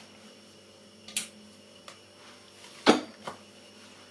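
Kitchenware handled on a countertop: a light clink about one and a half seconds in, then a sharper knock about three seconds in with a smaller one right after, as the metal baking tray is moved. A faint steady hum lies underneath.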